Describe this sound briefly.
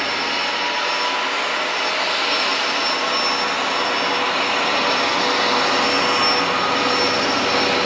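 Aérospatiale Gazelle helicopter running on the ground with its rotor turning: the steady whine and rush of its Turbomeca Astazou turboshaft and fenestron tail rotor.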